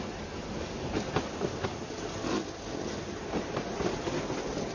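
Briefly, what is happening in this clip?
Yellow Ganz tram rolling past on street track: a steady running rumble, with its wheels clacking over rail joints and points.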